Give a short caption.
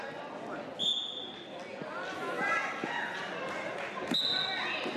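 Spectators shouting in a gymnasium during a wrestling match.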